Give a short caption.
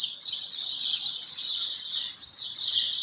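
A dense, steady high-pitched chirping chorus.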